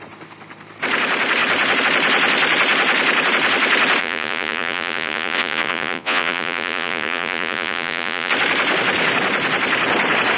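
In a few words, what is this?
machine gun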